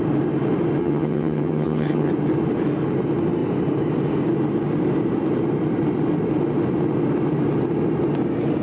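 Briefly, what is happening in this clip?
Cabin noise of a Boeing 757-200 airliner in flight: a steady, even low roar of its two jet engines and the air rushing past the fuselage, heard from a window seat.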